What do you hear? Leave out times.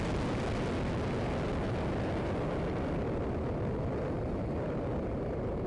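Heavy wind noise rushing over the microphone of an onboard camera on a Lightning electric race motorcycle at speed.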